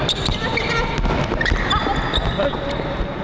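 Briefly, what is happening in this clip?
Basketball being dribbled on a hardwood gym floor, with irregular sharp bounces, and sneakers squeaking on the court as players move. Players' voices are heard in the background.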